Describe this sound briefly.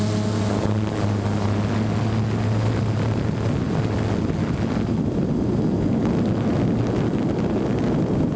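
DJI Phantom quadcopter's electric motors and propellers whining, heard from the camera on board.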